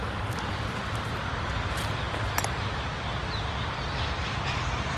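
Vehicle driving along a loose gravel dirt track: steady engine and tyre noise with a low rumble. There are a couple of sharp clicks about two seconds in.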